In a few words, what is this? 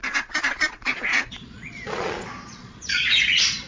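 animals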